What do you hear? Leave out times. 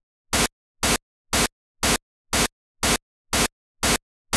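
Loud, steady hiss of white noise like radio static.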